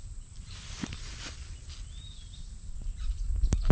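Wind rumbling on the microphone during outdoor handheld filming, swelling near the end with a few clicks and knocks. A short faint bird chirp comes about halfway through, over a thin steady high tone.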